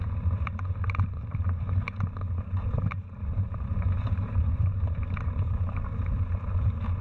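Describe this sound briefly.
Heavy wind rumble on a handlebar-mounted camera's microphone, with the clatter and knocks of a mountain bike jolting over a rough dirt trail.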